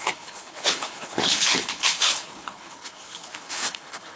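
Airsoft guns firing in a concrete corridor: a handful of irregular sharp cracks, the loudest between about one and a half and two and a half seconds in.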